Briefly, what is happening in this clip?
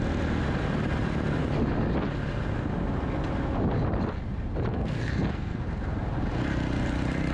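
Dirt bike engine running under way, steady and loud.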